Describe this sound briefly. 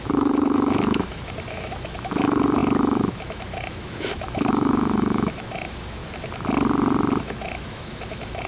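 Lynx-point Siamese cat purring loudly.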